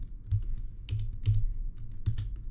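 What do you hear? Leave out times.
Computer keyboard keys and mouse buttons clicking in short, irregular clusters of a few strokes each, with dull low thumps from the desk, as video clips are cut and trimmed with keyboard shortcuts.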